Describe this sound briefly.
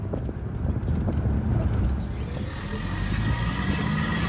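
Vehicle engine running with a steady low rumble as it drives along, heard from inside.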